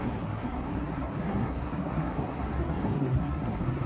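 Brasília Metro series 1000 electric train running at speed, heard from inside the passenger car: a steady low rumble.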